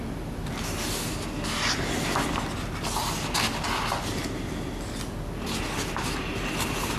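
Pages of a paperback book being turned by hand: faint, scattered paper rustles with a few light taps.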